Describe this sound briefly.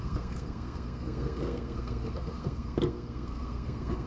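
Scattered metallic clanks and knocks from hand work on an air-conditioner condenser unit, over a steady machine hum.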